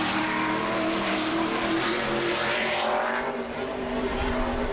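Dirt-track race truck engine running at a steady pitch, stepping down in pitch about three and a half seconds in.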